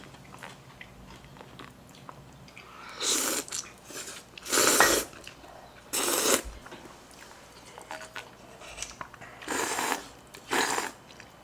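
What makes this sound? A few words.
slurping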